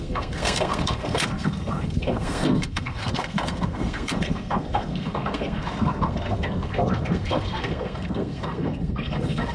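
Wind buffeting the microphone, with scattered knocks, clunks and rattles of gear being handled inside an aluminium dinghy's hull; one louder clunk about two seconds in.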